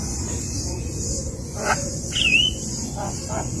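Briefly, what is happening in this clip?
Javan myna (jalak kebo) singing a long varied run of harsh chatter, quick clicks and short whistled glides.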